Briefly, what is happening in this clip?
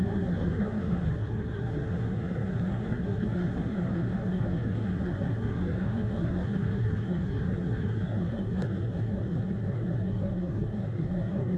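Cummins diesel engine of a Kenworth truck idling steadily.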